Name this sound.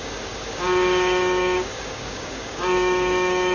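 phone vibration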